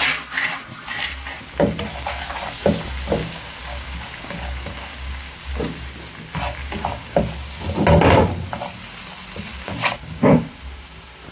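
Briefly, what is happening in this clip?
Onions and chilli sizzling in bubbling oil in a frying pan while a flat spatula scrapes and stirs them, a run of short scrapes against the pan.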